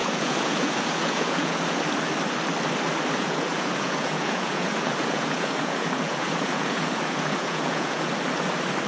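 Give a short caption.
A small creek rushing over a rocky ledge and riffle: a steady, even rush of whitewater.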